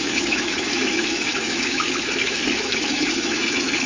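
Water running steadily from a bathroom tap into the sink, a constant even hiss.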